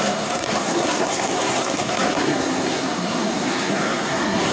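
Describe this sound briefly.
Tamarind chutney bubbling at the boil in a steel pot, with a crackle of popping bubbles, as jaggery syrup is poured in through a plastic strainer.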